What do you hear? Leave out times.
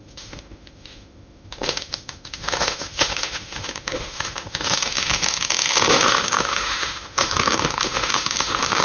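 Hands handling small plastic toys and containers of slime add-ins.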